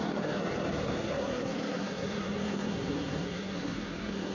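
An engine idling steadily with an even hum.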